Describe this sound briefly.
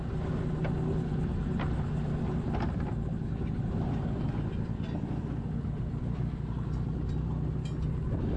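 Small outboard motor on a jon boat running steadily at low speed under way, with a constant low engine tone, over wind and water noise.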